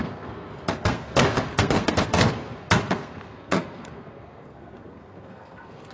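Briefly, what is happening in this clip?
Starmine fireworks barrage: firework shells bursting in rapid, dense succession.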